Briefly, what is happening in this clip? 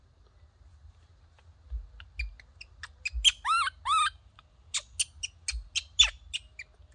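Baby macaque calling.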